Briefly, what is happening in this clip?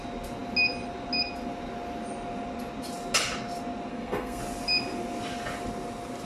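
Touchscreen control panel of a glue dispensing machine giving a short high beep at each key press as settings are keyed in, about ten beeps at irregular intervals, some with sharp taps or clicks. A steady low hum runs underneath.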